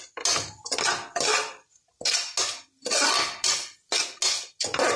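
A metal spoon scraping and clinking against the bottom of an aluminium pressure cooker while onions, carrots and masala are sautéed, in short quick strokes about two a second, with a brief pause about one and a half seconds in.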